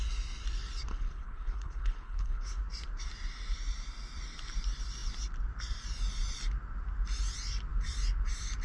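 Aerosol spray-paint can hissing in bursts of a second or two, cutting off and starting again many times, over a steady low rumble.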